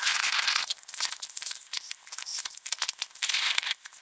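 Hand tool scraping and spreading semi-dry sand-cement mortar over a concrete slab: two gritty scraping strokes, one at the start and one about three and a half seconds in, with scattered clicks and knocks between them.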